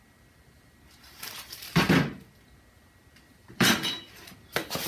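Steel press parts being handled and unpacked from a cardboard box: a rustle of packaging about two seconds in, then a sharp knock and a few more knocks near the end as parts are moved and set down.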